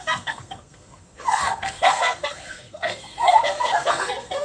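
Children laughing in quick bursts, with a short lull a little after one second before the laughter picks up again.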